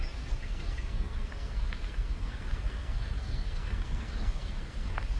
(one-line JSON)
{"title": "Sommerbad Kreuzberg, Berlin, Germany - walk", "date": "2013-05-16 19:50:00", "description": "slow walk on sandy pathway, bikers, joggers, walkers, talkers, blackbirds ...", "latitude": "52.50", "longitude": "13.40", "altitude": "36", "timezone": "Europe/Berlin"}